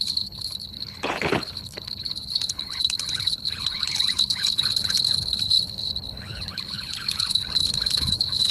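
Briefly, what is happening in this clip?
A steady, high-pitched insect trill, like a cricket chorus.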